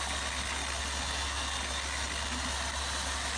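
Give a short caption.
Corded electric drill with a paddle mixer running steadily, stirring grey slurry in a plastic bucket, a continuous motor whine.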